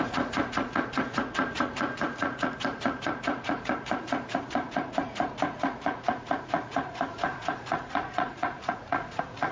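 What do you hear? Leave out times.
Chef's knife finely shredding a half head of cabbage on a wooden cutting board.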